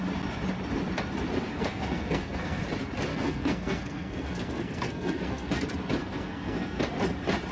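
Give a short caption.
Pakistan Railways passenger coaches rolling past close by: a steady rumble with repeated clickety-clack of the wheels over rail joints.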